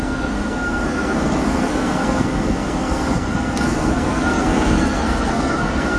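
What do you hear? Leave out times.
Double-stack container freight train rolling past: a steady low rumble with a constant high whine over it.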